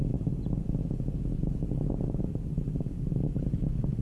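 Atlas V rocket's RD-180 first-stage engine in flight: a steady low rumble with dense, irregular crackling.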